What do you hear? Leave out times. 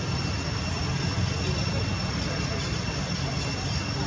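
Steady outdoor background noise: a continuous low rumble with a faint, unchanging high-pitched whine above it.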